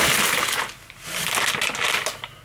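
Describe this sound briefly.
Clear plastic bags and packaging rustling and crinkling as items are pulled out of a cardboard box, in several bursts with short pauses between.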